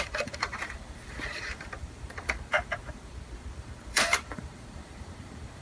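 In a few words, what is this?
floppy drive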